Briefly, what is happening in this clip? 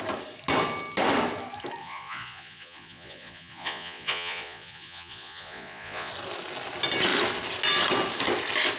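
A spatula scraping and knocking against a metal kadai as a thick, wet vegetable curry is stirred, in irregular strokes.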